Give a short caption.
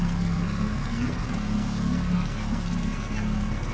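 Small outboard trolling motor running steadily at low speed, with water trickling and splashing at the stern.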